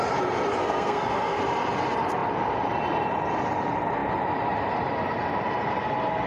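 Electric metro train of the Lahore Orange Line pulling into the station, a steady rush of wheel and running noise with a motor whine slowly falling in pitch as it slows.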